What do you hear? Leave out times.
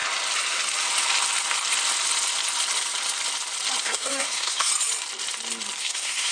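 Food dropped into hot oil, sizzling and crackling.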